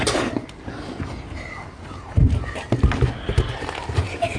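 A football being played on grass: one sharp thud about two and a half seconds in, then a quick run of lighter knocks from kicks and footsteps as players scramble for the ball.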